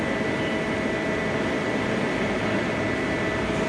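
Steady mechanical hum and hiss with a faint constant whine from a powered-up CNC vertical lathe standing idle, its spindle not yet turning.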